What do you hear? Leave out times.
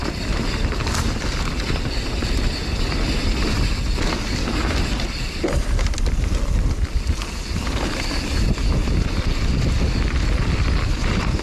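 Wind rushing over the microphone of a mountain bike descending a dirt trail, with tyre noise on the dirt and short knocks and rattles from the bike over bumps.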